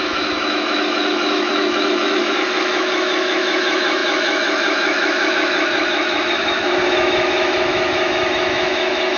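Tamiya 1/16 RC Tiger I model tank driving, its onboard sound unit playing a steady simulated tank engine over the whine of the electric drive motors. The pitch shifts a couple of times as the tank manoeuvres.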